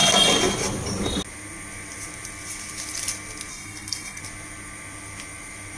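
Mushroom curry bubbling at the boil in a metal pot; about one and a half seconds in, the sound cuts off abruptly to a low steady hum with a few faint light taps.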